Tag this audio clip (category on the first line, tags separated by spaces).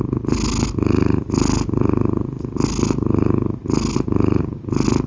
Sound effects > Animals
Cat Animal Sleep